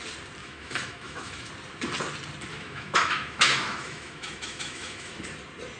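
A few short scrapes and clicks of small tools handled at a fly-tying vise, the loudest two coming about three and three and a half seconds in.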